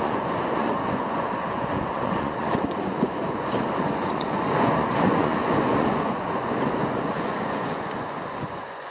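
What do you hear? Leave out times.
Wind rushing over the microphone of a camera riding on a cyclocross bike, mixed with the rolling noise of the bike at speed on a paved path.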